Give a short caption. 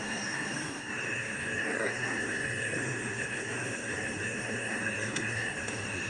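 Night chorus of insects and frogs at a flooded swamp: a steady high-pitched trilling with a few short frog calls.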